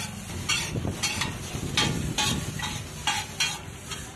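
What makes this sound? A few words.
spatula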